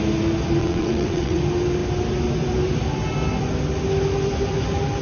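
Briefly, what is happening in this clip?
Z20500 Transilien double-deck electric train heard from inside its motor car under hard acceleration: the traction motor whine rises steadily in pitch over a steady running rumble.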